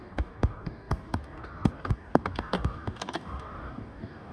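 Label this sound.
clicking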